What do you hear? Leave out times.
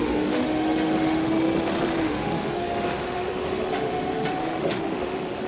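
Scania K230UB city bus's rear-mounted five-cylinder diesel and drivetrain running as the bus cruises, heard inside the passenger cabin: a steady drone with several whining tones that drift slightly in pitch, and a few light interior rattles and clicks.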